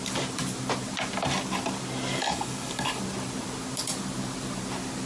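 Irregular taps and clicks of typing on a computer keyboard, a few keystrokes at a time, over a steady low hum.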